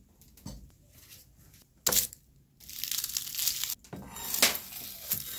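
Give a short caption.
Food preparation on a wooden cutting board.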